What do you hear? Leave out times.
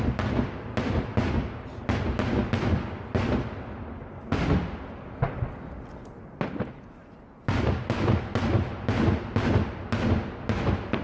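Daytime aerial fireworks.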